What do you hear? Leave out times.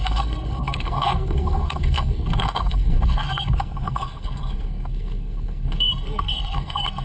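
A car driving slowly, heard from inside the cabin.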